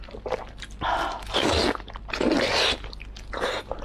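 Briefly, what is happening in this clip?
Close-up mukbang eating sounds: biting into and chewing the soft meat and tendon of a braised beef knee bone, wet and irregular.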